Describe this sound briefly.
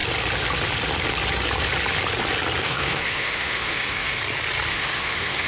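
Chicken pieces sizzling in hot oil in a large aluminium pot, stirred with a wooden spatula.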